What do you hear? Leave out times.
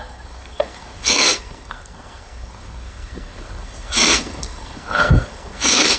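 A woman's sneezes, muffled behind a hand held over her nose and mouth.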